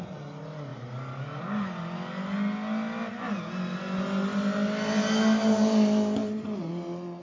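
Rally car engine revving hard as the car accelerates up the road toward the listener, its pitch dipping at gear changes about one and a half and three seconds in and growing loudest around five and a half seconds in. The sound cuts off abruptly near the end.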